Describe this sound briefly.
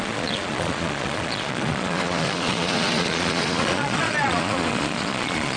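Outdoor ambience picked up by a camcorder microphone.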